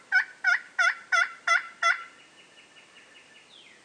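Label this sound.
turkey call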